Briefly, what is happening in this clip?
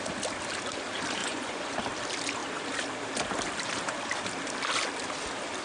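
Wet gravel and water poured from a bucket into a plastic gold pan.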